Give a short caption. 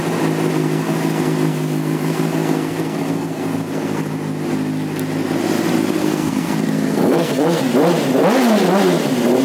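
Honda CBR600RR inline-four sport-bike engine with an aftermarket Yoshimura exhaust, idling steadily.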